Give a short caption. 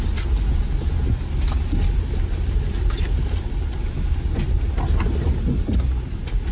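A Jeep's engine runs as it crawls along a rough off-road trail.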